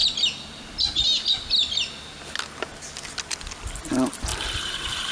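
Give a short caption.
Outdoor birds calling and chirping on and off.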